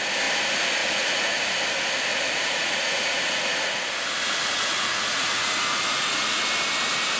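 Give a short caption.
Westinghouse J34 axial-flow turbojet engine running on a ground test stand.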